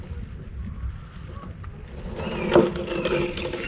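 A single sharp clack from a collapsible wire fish basket, its metal rim knocked as a crappie is pulled out through the top, about two and a half seconds in; quiet handling before it.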